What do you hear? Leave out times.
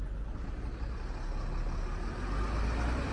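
Street traffic with a heavy dump truck's diesel engine rumbling.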